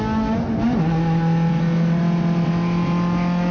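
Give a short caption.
1991 Honda Civic EF hatchback's D16 inline-four engine heard from inside the car's cabin under race load, its note climbing and falling as the car accelerates and slows through the corners, with a few abrupt pitch changes.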